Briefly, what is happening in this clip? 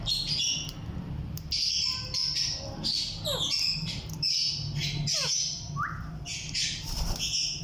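Alexandrine and Indian ringneck parakeets giving repeated short, high squawks and chirps, with a few falling whistle-like calls among them.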